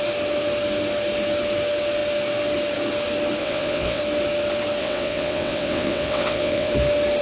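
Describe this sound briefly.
Steady faint electrical hum with one clear high tone over a soft hiss, room tone from an appliance.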